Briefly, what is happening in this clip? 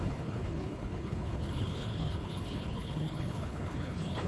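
Diesel engine of a JCB backhoe loader running steadily as it drives with a loaded front bucket.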